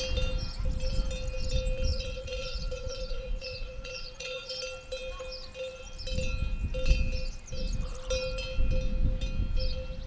Cerezales del Condado, León, España - Taller MT bueyes